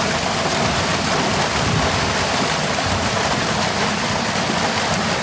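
Muddy surface water gushing steadily off the end of a drainage trench and splashing down a bank into a flooded pit: a small man-made waterfall.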